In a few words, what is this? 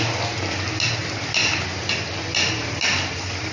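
skimmer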